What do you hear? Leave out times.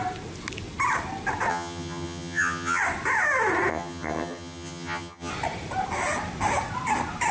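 Bulldog puppies whimpering and whining, each cry falling in pitch.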